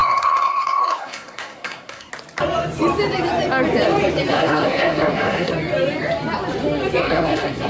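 A voice holds a high sustained note that stops about half a second in. After a short lull, many people chat at once, their voices overlapping.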